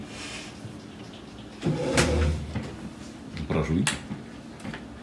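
Brief indistinct vocal sounds, about one and a half and three and a half seconds in, with a few light clicks.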